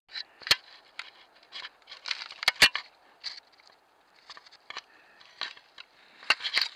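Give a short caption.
A black bear nosing and rubbing against a trail camera.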